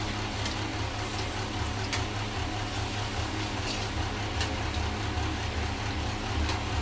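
Oil sizzling steadily in a kadai of frying pieces over a gas burner, with a low rumble underneath. A metal slotted spoon clicks lightly against the pan a few times as the pieces are turned.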